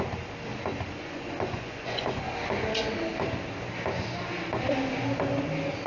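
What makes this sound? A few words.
printer button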